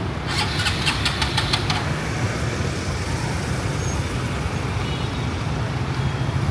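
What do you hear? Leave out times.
Motor traffic on a city street: a steady low engine rumble of passing vehicles.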